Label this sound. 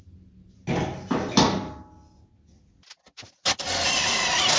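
power drill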